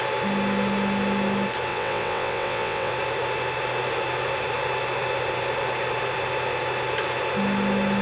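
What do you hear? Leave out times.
Creality Ender 5 Plus stepper motors, driven by the silent V2.2 mainboard, auto-homing the axes: a faint low hum that changes pitch in stages as each axis moves and stops, with a few small clicks, over the steady whir of the cooling fans. The motor noise is very quiet, the sign of the silent stepper drivers.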